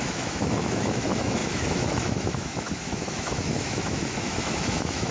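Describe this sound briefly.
Ocean surf breaking and washing through shallow water, a steady rushing with small surges, mixed with wind buffeting the microphone.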